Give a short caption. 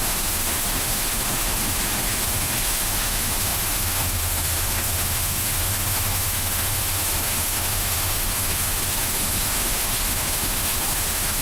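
Steady rain falling, an even hiss of rain with faint separate drop ticks scattered through it.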